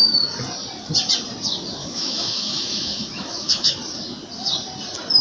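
Birds calling: scattered short, high chirps, and a high whistled note falling in pitch near the start and again near the end.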